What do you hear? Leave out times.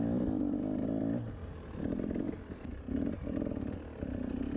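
2020 KTM 250 EXC TPI two-stroke single-cylinder enduro engine ridden hard off-road, revving up and down as the throttle is opened and chopped over and over.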